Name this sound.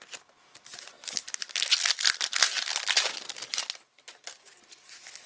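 card wrapper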